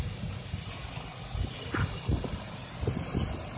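Diesel engine of a loaded six-wheel Isuzu dump truck running as it drives on a dirt track: a low rumble with a few thumps.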